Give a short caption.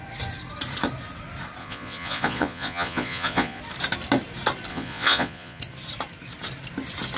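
Scattered light clinks and knocks of bangles and hands against a stainless steel bowl as a ball of dough is oiled and turned in it.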